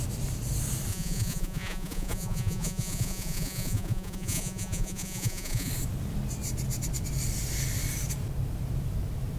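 Fingers rubbing and scratching through oiled hair against the scalp: a close, crackly rustle of quick strokes in several stretches of a second or two, stopping about eight seconds in.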